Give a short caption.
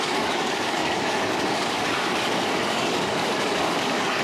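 Big Thunder Mountain Railroad mine-train roller coaster cars clattering and rattling along the track in a steady, dense noise.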